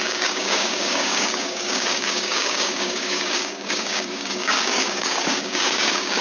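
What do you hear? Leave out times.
Thin clear plastic packaging bag crinkling and crackling as it is handled and pulled open around a folded cloth backdrop.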